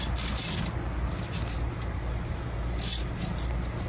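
Scratchy rustling of a cat's fur rubbing against a rough concrete path as it rolls about on its back, in a burst during the first second and another about three seconds in, over a low steady rumble.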